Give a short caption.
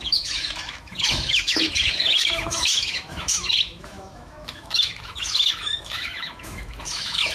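A flock of budgerigars chattering.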